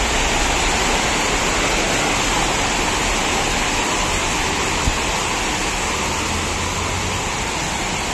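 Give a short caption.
Steady rushing noise of a heavy storm: strong wind and rain, with a low rumble underneath.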